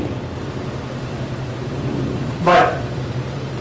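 A steady low room hum during a pause in speech, with one brief voice sound about three seconds in.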